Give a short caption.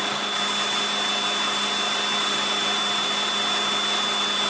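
Food processor motor running steadily with a constant whine as it purées chickpeas into hummus.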